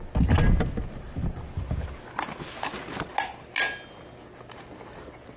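Handling knocks of a 10-inch Euphoria mid-bass woofer being tried in a speaker ring that is too small for it: a dull, heavy thump about half a second in, then three sharp clicks over the next couple of seconds.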